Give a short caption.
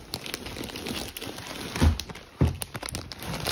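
Plastic bags and plastic packaging crinkling and rustling as they are handled.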